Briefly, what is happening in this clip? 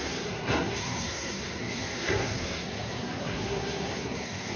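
Freight train of autorack cars rolling past at close range: steady loud rumble and rattle of steel wheels on rail.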